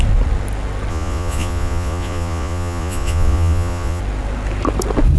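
Typing on a computer keyboard and mouse clicks: a scattering of light, separate key clicks over a low steady hum, with a duller, louder thump near the end.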